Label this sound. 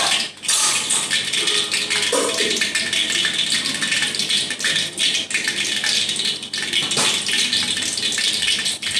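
hot oil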